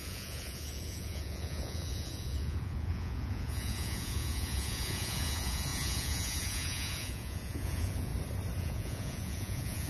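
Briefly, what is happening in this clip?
A freight train's cars rolling past close by: a steady, loud rumble of steel wheels on the rails.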